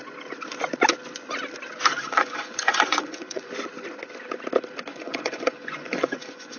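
Light clicks, taps and rustles of wires, the rubber mains cable and the jigsaw's plastic housing being handled as the wiring is laid back into the housing, the sharpest taps about two and a half seconds in.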